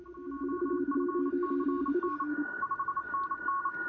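Several Morse code (CW) signals from the 40-meter band, heard through a Kenwood TS-590SG transceiver's receiver audio. Keyed dots and dashes at a few different pitches overlap over a steady tone, and the audio comes up in the first second. The lower-pitched signal stops about two and a half seconds in.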